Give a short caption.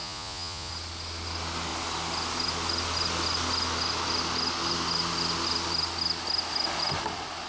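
Restored 1930s Emerson 75048 16-inch steel-blade DC fan running steadily on rectified AC, its motor humming under the rush of the blades.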